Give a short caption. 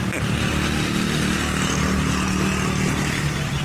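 A motor engine running steadily in the background, its pitch shifting a little.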